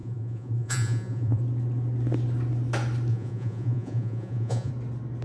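A utensil clinking and scraping against a stainless bowl while dog food is mixed: a few sharp clinks, the loudest about a second in, over a steady low hum.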